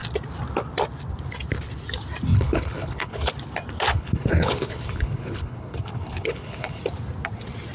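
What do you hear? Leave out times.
An animal moving about close by: faint scattered clicks and a few short rustles, with nothing steady under them.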